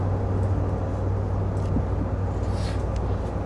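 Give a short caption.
Steady low hum of a stationary E131-series electric train while it stands at the platform, with a few faint clicks.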